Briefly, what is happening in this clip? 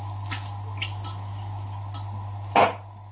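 Cooking oil pouring in a thin stream into an aluminium cooking pot already holding oil: a soft trickle with scattered small drips.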